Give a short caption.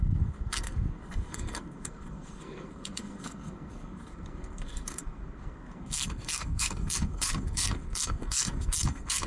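Ratcheting wrench clicking as a hydraulic hose fitting on a dozer winch's hydraulic pump is turned.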